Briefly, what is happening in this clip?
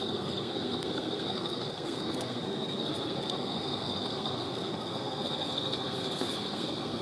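Steady outdoor night ambience: a constant high-pitched drone over an even low rumbling hum.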